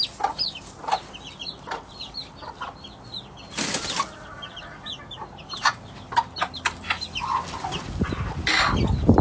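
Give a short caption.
Game hen clucking while her chicks peep with many short high chirps throughout.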